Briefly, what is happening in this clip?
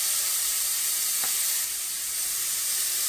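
Marinated chicken thighs sizzling steadily on the hot non-stick die-cast aluminum grid of a Philips Smoke-less infrared indoor grill running at 450°F.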